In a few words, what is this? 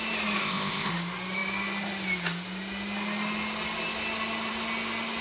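juicer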